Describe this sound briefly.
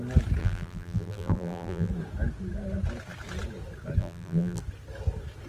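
Lions attacking a Cape buffalo.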